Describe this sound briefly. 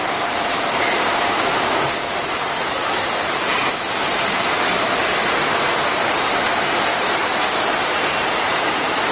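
Blown film extrusion line running: a steady rushing noise of cooling air and machinery, with faint high whines coming and going.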